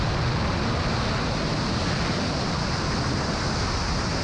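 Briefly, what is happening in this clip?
Loud, steady rush of wind buffeting the helmet camera's microphone as a BASE jumper flies at high speed in freefall.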